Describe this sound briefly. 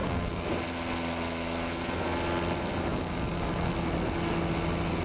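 Brushless electric motor and propeller of an RC plane running, heard from the camera on board the plane over a rush of wind noise.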